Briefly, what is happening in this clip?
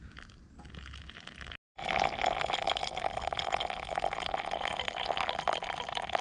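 Hot water poured in a thin stream from a titanium canteen pot into a paper drip-coffee filter, splashing steadily onto the grounds.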